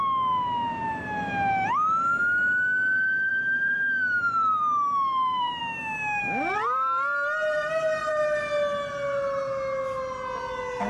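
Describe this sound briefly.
Fire truck siren on a 2020 Pierce Impel PUC wailing, its pitch rising and falling again and again.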